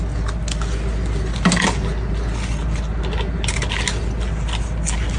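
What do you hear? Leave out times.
Scissors snipping through fabric craft ribbon, with the ribbon strips rustling and sliding as they are handled on a cutting mat.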